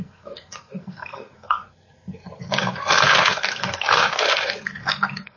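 A mouthful of Lay's Crispy Taco potato chip crunching as it is chewed, in small irregular crunches. About two and a half seconds in, the foil-lined chip bag crinkles loudly for a couple of seconds as it is handled.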